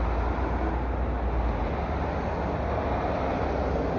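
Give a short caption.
Road traffic and engine rumble.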